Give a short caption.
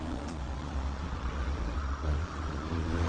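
Hino box truck's diesel engine running close by, with road and traffic noise.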